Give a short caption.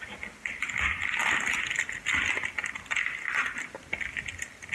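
Foil wrapper of a Pokémon card booster pack crinkling and crackling as fingers pick and pull at it, trying to tear it open.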